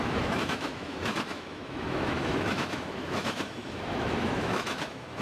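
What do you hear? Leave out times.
A long freight train's cars, mostly autorack cars, rolling past, their wheels banging over a railroad diamond crossing in a loud, continuous, irregular clatter of sharp knocks.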